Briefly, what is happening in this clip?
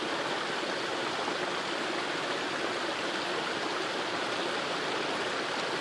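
Running water rushing steadily, a constant even wash with no breaks.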